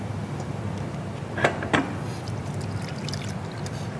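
Pandan-green rice-flour batter being poured from a bowl through a metal mesh sieve into a stainless steel pot: a soft, steady trickle, with two light clinks a little under two seconds in.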